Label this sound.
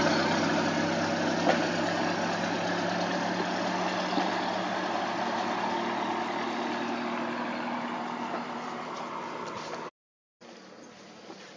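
vehicle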